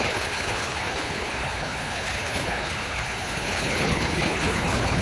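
Small waves washing steadily onto a sandy beach, with wind rumbling on the microphone.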